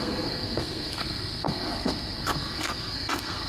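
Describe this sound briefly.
Scattered light clicks and knocks of tableware (cups, bowls and utensils) being handled at a meal, a dozen or so irregular taps, over a steady high chorus of crickets.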